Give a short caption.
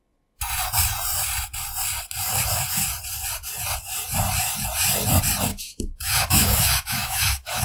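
Handwriting on paper.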